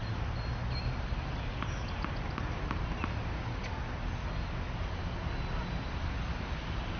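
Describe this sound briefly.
Steady outdoor background noise with a few light taps.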